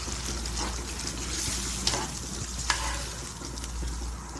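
Tomato and onion sauce, with water just added, simmering and sizzling in a frying pan while a metal spoon stirs it, clicking lightly against the pan a few times.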